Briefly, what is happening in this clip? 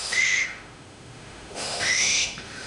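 Marker pen squeaking as it draws on cardboard, in two spells of strokes.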